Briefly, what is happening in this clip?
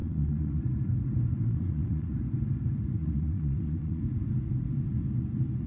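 Cabin noise of a Boeing 777-300ER on approach with its flaps extended: a steady low rumble of its GE90 engines and rushing air.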